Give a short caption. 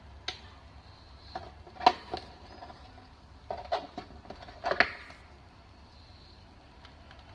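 Irregular sharp plastic clicks and knocks as facial cleansing brush heads are pulled off, snapped onto the handle and set into a plastic storage case, a few of them loud.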